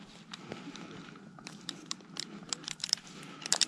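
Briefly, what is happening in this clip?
Crinkling and rustling of a mesh rescue bag being handled among spruce twigs, a run of light irregular crackles and clicks.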